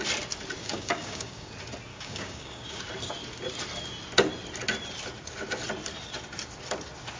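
Scattered light clicks and knocks of plastic wiring-harness connectors being handled under a car, the loudest knock about four seconds in.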